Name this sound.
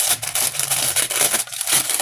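plastic packaging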